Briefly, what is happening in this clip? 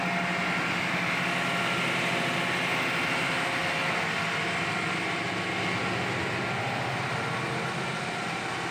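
Large John Deere tractor's diesel engine running steadily.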